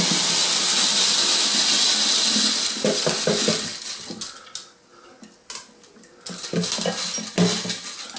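Stainless steel tumbling pins, each 47 thousandths of an inch across, pouring from a jar into a tumbling barrel half full of water. A steady rushing, rattling stream lasts about three and a half seconds, then breaks into scattered metallic clinks and knocks as the last pins are shaken out.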